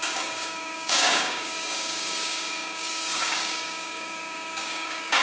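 A 125-ton CNC hydraulic press brake running with a steady machine hum. There are two sharp clanks, the louder about a second in and the other near the end, with fainter knocks in between as the sheet steel is handled and bent.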